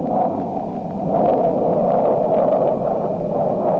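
Jet fighter cockpit noise: a steady roar of engine and rushing air, growing louder about a second in.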